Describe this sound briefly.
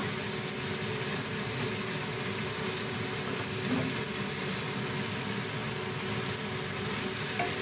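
Pork pieces sizzling in a hot iron wok as a silicone spatula stirs and scrapes them, over a steady hum.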